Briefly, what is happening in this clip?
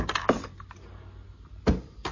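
A plastic toy garbage truck rolled back and forth.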